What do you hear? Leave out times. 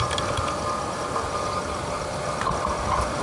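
Scattered short knocks and scuffs of a hiker scrambling up a steep rocky trail on hands and feet, over a faint steady insect hum.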